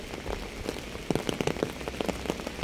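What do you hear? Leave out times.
Rain falling on a surface.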